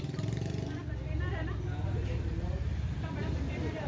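Road traffic passing close by, car and scooter engines making a steady low rumble.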